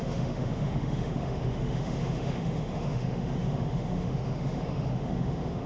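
Low, steady rumble of a large MOL M-class container ship under way close by, an even drone that neither rises nor falls.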